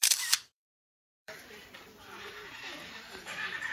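A camera shutter sound, two quick loud clicks, then about a second of dead silence, followed by faint voices over outdoor background.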